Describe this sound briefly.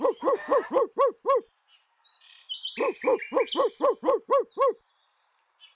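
A rooster clucking and squawking in alarm.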